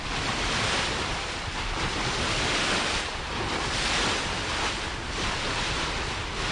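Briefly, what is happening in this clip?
Wind buffeting the microphone over the rush and splash of water along the hull of a Westsail 32 sailboat under sail.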